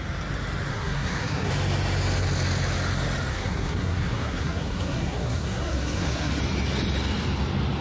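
Steady road and wind noise from riding a bicycle along a city street, with low wind rumble on the microphone and the even noise of traffic around it.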